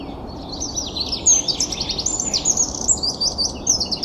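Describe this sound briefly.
Birds chirping and singing over a steady background hiss.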